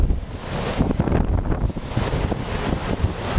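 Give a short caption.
Floodwater of a swollen creek rushing and churning in white-water rapids past a low concrete bridge.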